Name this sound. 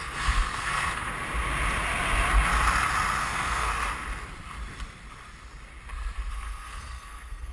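skis on snow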